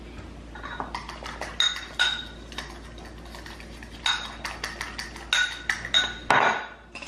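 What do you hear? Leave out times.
Metal fork clinking and scraping against a ceramic bowl while stirring, in runs of quick ringing clinks.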